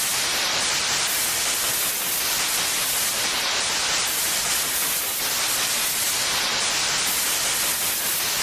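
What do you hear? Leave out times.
Loud analogue TV static: a steady rush of white-noise hiss across the whole range.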